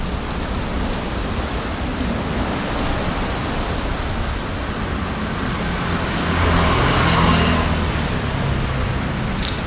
篤行十村, Magong City - In large trees
In large trees, Wind, Birds singing, Traffic Sound
Zoom H6 Rode NT4
Penghu County, Taiwan, 23 October 2014